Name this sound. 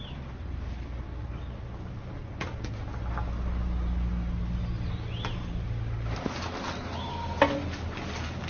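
bird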